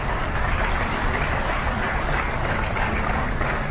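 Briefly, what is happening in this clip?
Studio audience applauding.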